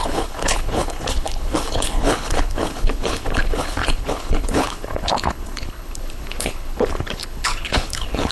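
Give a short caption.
Chewing and crunching of a crusty, sesame-coated fried bun with a dark bean-paste filling: a steady run of small crunches and mouth clicks.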